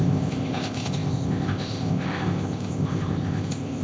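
Inside a moving Kyiv-12.03 trolleybus: the steady hum of its electric traction drive over road and cabin noise, with a faint whine that fades out about two and a half seconds in.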